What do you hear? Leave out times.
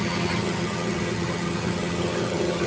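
A steady low hum, as of a small motor or fan running, with a few faint brief rustles over it.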